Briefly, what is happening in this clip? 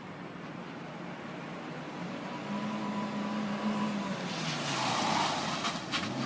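Dongben mini pickup truck driving around on pavement.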